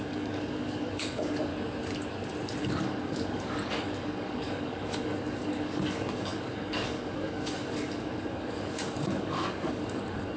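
Kitchen shears snipping skin and fat off raw chicken, with wet squishing of the meat as it is handled: a few sharp snips spread through, the loudest two in quick succession about three-quarters of the way in, over a steady low hum.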